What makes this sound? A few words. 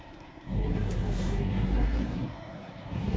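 engine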